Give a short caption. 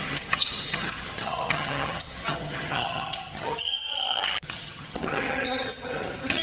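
A basketball being dribbled and bouncing on a hardwood gym floor, repeated knocks ringing in a large gymnasium, with players' voices calling over the game.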